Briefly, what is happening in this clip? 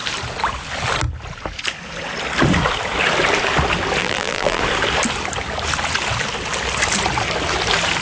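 Kayak paddling: the paddle dips and drips with small splashes, and water washes along the hull in a steady rush.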